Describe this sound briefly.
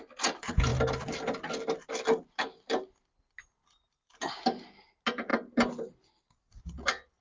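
Hand socket ratchet clicking as bolts on a steel bracket are tightened.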